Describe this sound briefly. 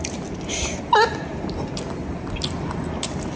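Scattered light clinks and taps of tableware during a meal, with a few brief, high squeaks from a baby monkey.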